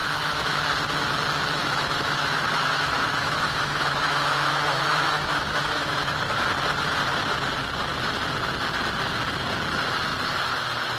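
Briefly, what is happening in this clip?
Onboard audio of an FPV model aircraft in flight: its motor and propeller run steadily under a rushing wind noise. The pitch shifts a few times.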